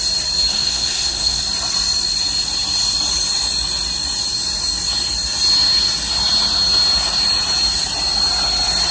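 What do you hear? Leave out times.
CNC gantry plasma torch cutting steel plate: a loud, steady high-pitched hiss and squeal of the plasma arc.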